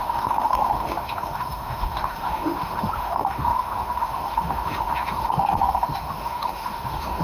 Ventė Cape, Lithuania, underwater
Hydrophone recording from the pier